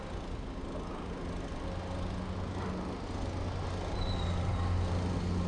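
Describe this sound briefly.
Motor vehicles passing on a road.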